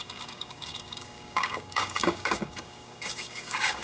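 Plastic instrument enclosure being handled and shifted on a bench: a few light knocks and clicks in the middle, the sharpest about two seconds in, with a faint rustle near the end.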